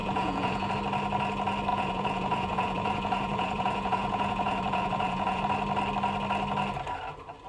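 Drill press motor running at a steady hum, spinning a Solex moped engine's small cylinder-head valve against its seat with lapping paste (valve lapping). The hum cuts off near the end and the sound winds down and dies away.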